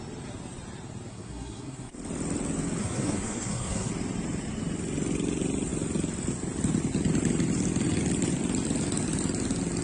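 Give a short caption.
Street traffic: motor scooters and cars running past in an urban street.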